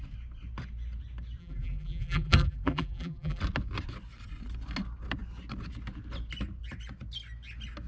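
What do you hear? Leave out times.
Scattered clicks and knocks of a screwdriver and cotter pin puller prying at the plastic shifter trim plate, popping it off its retaining tabs. Birds chirp in the background.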